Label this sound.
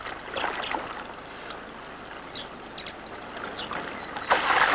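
fish splashing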